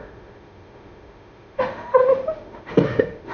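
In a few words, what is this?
coughing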